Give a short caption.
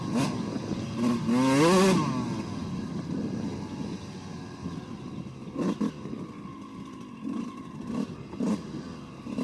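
Two-stroke exhaust of a 2002 Suzuki RM125 dirt bike with an Eric Gorr 144 cc big-bore kit, revving up and falling back over and over as the throttle is worked through the trail.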